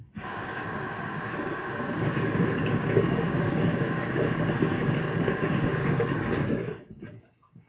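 Bathroom tap running cold water into the sink as a steady rush, turned on about half a second in and shut off about a second before the end.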